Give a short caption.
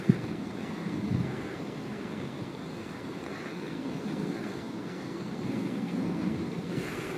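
Wind gusting over the microphone outdoors: a rumbling, rising and falling noise with a few faint knocks.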